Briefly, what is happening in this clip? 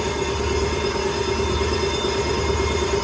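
Brake lathe resurfacing a warped brake disc.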